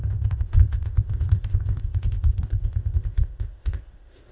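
Fast typing on a computer keyboard: a quick run of key clicks that stops about four seconds in.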